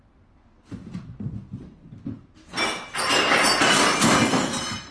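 A cat in a cardboard box thrashing about: a run of knocks and thuds against the box, then a loud burst of scraping and rustling for about two seconds.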